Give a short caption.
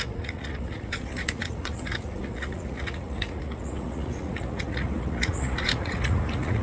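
Two cats crunching dry kibble and nosing it around a plastic tray: dense, irregular small clicks and crackles, over a low steady rumble.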